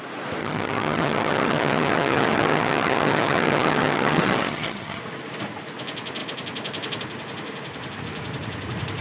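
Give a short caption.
Steady rushing of a mountain stream.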